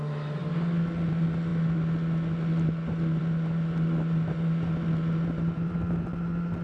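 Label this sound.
outboard motor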